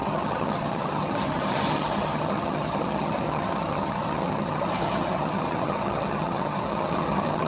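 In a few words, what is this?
truck convoy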